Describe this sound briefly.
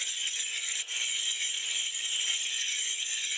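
Makita 4½-inch angle grinder with a general-purpose grinding disc grinding heavy rust off the steel of a 1968 Case 580CK backhoe bucket. The grinding hiss is continuous over the motor's steady whine, and the pitch dips a little several times as the disc is pressed harder into the steel.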